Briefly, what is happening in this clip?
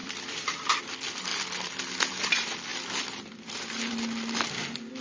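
Clear plastic packaging bags crinkling and rustling in short sharp crackles as figure parts are pulled out of them by hand.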